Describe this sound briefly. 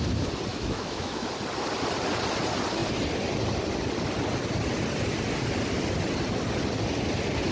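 Steady rush of water pouring through the open gates of a dam spillway.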